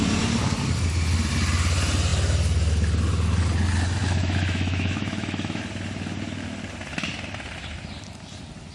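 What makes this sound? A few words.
motorcycle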